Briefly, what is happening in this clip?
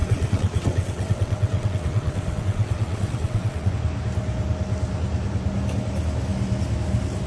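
Honda Biz 125 ES single-cylinder four-stroke engine idling steadily.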